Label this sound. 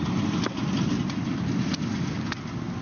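hatchet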